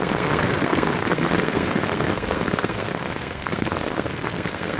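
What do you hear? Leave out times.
Steady rain falling on a wet paved driveway and lawn, a continuous hiss of drops splashing on the pavement and puddles.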